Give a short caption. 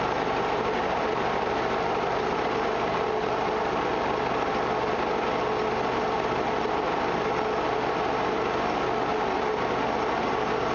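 Shaker table plant running steadily while concentrating iron-rich ore: a continuous mechanical hum and rattle from the drive machinery, with water washing across the table deck.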